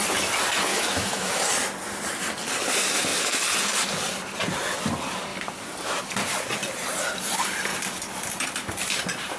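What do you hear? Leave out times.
Handling and movement noise: a jacket rustling and scraping against wooden boards as a person squeezes through a narrow doorway, with irregular footsteps, knocks and crunches on a debris-covered floor and stairs.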